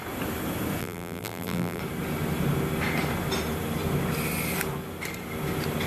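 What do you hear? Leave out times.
Loud, steady drone of factory machinery with several low hum tones.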